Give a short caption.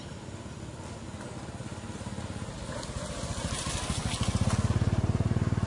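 A motor vehicle passing.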